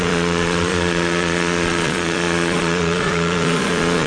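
Isuzu Trooper's engine held at high, steady revs under load as the truck claws forward through deep mud, the pitch sagging slightly around the middle.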